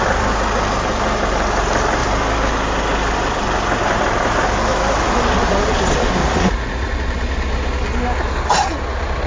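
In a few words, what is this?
vehicle engine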